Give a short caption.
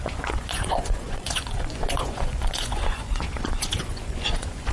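Close-up eating sounds: a person chewing a mouthful of rice and curry and mixing rice with gravy by hand, giving many short wet clicks and smacks, over a steady low hum.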